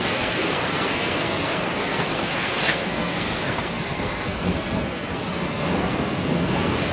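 Steady wind buffeting the microphone, mixed with the wash of ocean surf.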